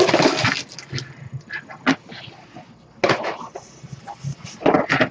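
Plastic bag of wooden game cubes crinkling and rattling as it is handled, followed by a few sharp knocks and taps on the table.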